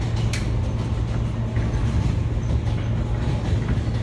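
Inside an R160B subway car with Siemens propulsion, running along elevated track: a steady loud rumble of the train and its wheels on the rails, with one sharp click about half a second in.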